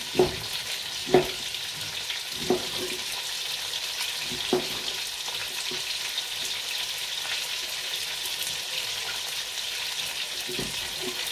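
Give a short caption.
Steady sizzle of food frying in a pot on the stove.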